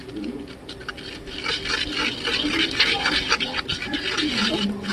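A toothpick stirring two-part epoxy on a piece of cardboard: faint, rapid scratching and rubbing strokes that start about one and a half seconds in.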